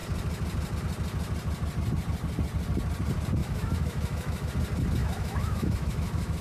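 A small tour boat's motor running steadily, a low, evenly pulsing engine sound.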